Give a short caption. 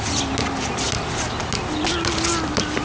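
A basketball being dribbled on an outdoor hard court.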